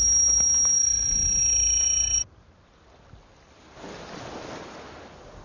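A loud low rumble with high, steady ringing tones above it, which cuts off suddenly about two seconds in, leaving a faint airy hiss that swells slightly near the end.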